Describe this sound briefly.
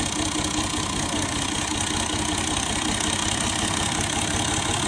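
Fiat 480 tractor's diesel engine running steadily, driving tubewell pumps through a long belt and shaft.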